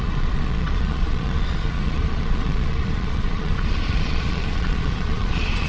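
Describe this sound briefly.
Car engine idling, heard from inside the cabin as a steady low hum.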